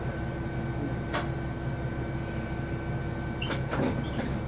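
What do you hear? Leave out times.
Steady electric hum of a train, with a few sharp clicks.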